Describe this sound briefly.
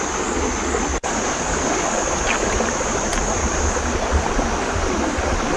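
Shallow stream water running and trickling over rocks.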